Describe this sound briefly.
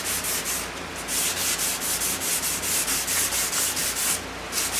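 Hand sanding wood with fine 320-grit sandpaper.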